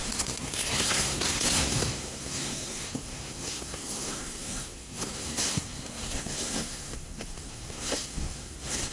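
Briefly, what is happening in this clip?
Rustling and crackling handling noise close to the microphone, most likely a winter jacket's fabric moving as the hands work.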